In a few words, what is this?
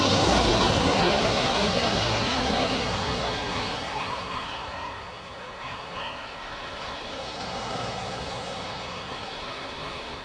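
wind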